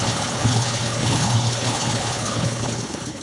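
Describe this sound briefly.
Ruby sewing machine stitching fabric in two runs.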